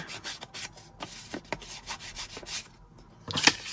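Foam ink blending tool rubbed over paper in short, irregular strokes, with the rustle of paper being handled; a louder flurry of strokes comes near the end.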